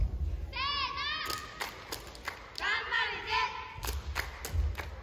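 High-pitched young voices shouting short cheers, each call rising and falling in pitch, in three bursts. Sharp claps and low thumps are scattered between them.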